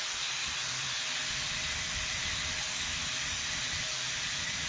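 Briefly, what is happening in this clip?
Angle grinder grinding steel.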